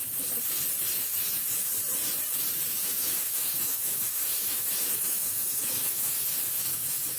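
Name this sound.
spray paint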